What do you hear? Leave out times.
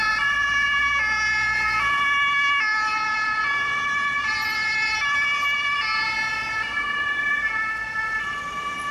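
Several German two-tone emergency-vehicle sirens (Martinshorn) sound at once, their alternating high-low notes overlapping out of step.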